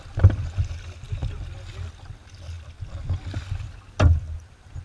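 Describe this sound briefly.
Kayak being paddled: paddle strokes in the water with sharp knocks and taps against the hull and camera mount, over an uneven low rumble.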